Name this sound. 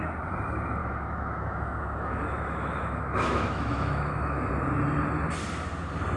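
wheel loader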